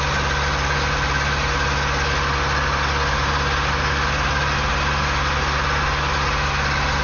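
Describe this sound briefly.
Zetor 7245 tractor's diesel engine running steadily under load while pulling a trailer along the road, heard from inside the cab as an even drone.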